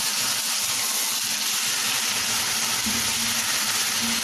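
Minced chicken-and-beef patty frying in vegetable oil in a blue-steel frying pan, just flipped onto its raw side: a steady sizzling hiss.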